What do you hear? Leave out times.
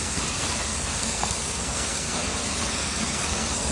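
Large band saw running in a sawmill while a log is fed through it by hand, a steady mechanical noise.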